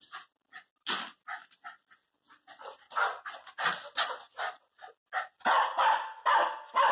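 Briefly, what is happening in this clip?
Airedale terrier and Lakeland terrier at play: panting and scuffling noise, scattered short yips and barks.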